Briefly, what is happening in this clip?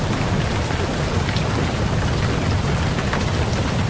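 Steady rain falling, an even hiss with scattered individual drop ticks.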